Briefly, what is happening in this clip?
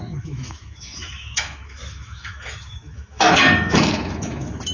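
Metal clanking, rattling and clicking from a steel trailer frame and its caster-wheel jack stand being worked by hand.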